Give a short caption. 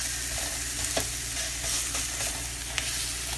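Chickpea-flour pancake being turned on a hot flat griddle (tawa): a metal spatula scrapes and pushes under it.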